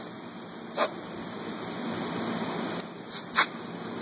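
Knocks on piezo vibration sensors, each setting off a high-pitched piezo buzzer tone. A tap at the start and another about a second in bring on a steady beep that grows louder for two seconds and cuts off. Two more taps follow, and a second, louder and slightly lower beep starts near the end.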